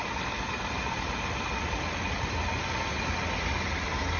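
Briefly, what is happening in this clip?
Honda Z50J Monkey bike's 49 cc four-stroke single-cylinder engine idling steadily in neutral.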